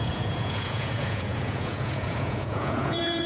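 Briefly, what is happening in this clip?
Traffic running through floodwater on a street: water churning and splashing under the wheels over a steady low engine hum.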